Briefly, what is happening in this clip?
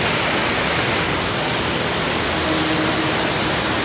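Steady, even rush of water falling into a koi pond, unbroken throughout.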